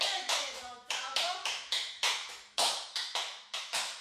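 Metal taps on tap shoes striking a hard floor in quick tap-dance steps, about four to five sharp taps a second in an uneven rhythm.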